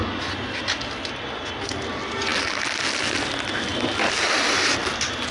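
Tomato leaves and stems rustling and crackling as they brush close against the phone, in two bursts, with a single click about half a second in.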